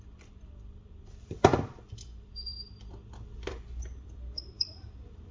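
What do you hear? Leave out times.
Light clicks and taps of small hand tools and phone parts being handled during a phone repair.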